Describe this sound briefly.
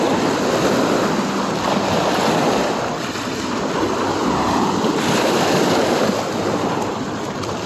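Small sea waves breaking and washing up a sandy beach.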